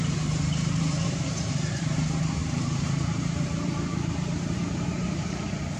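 A steady low engine hum, such as a motor vehicle running, over an even background hiss.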